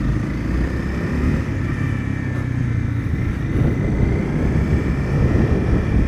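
Onboard sound of a Honda CB300F's single-cylinder engine running steadily while riding in traffic, mixed with road and wind noise.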